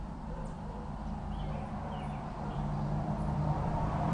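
A car on a nearby street approaching, its engine and tyre rumble growing louder toward the end. A few faint bird chirps come through about halfway.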